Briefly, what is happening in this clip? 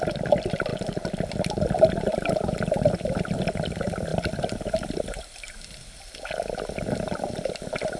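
Muffled underwater wash of sea water sloshing around a camera held just below the surface by a swimmer, a steady churning noise.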